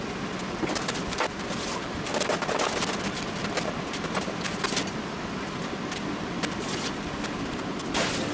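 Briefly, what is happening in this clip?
Kitchen handling noise: scattered sharp knocks and clatters of trays and containers being moved and set down on a counter, over a steady background hum.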